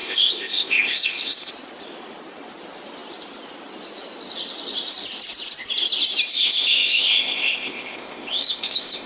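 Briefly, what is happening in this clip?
Songbirds singing: long phrases of quick, high chirping and trilling notes, broken by a few short lulls.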